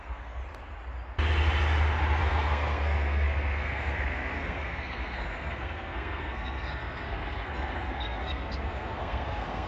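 Outdoor ambience: a steady noisy rumble that starts abruptly about one and a half seconds in and slowly fades, with a few faint bird chirps.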